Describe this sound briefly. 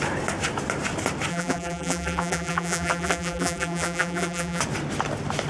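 Yu-Gi-Oh trading cards being slid off a held stack one at a time as they are counted.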